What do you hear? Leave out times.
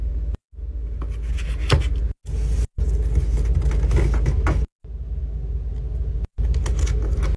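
Paper and tape being handled as white paper is folded over cardboard and taped down: rustling and a few short scraping rasps over a steady low hum. The sound cuts out abruptly to silence several times.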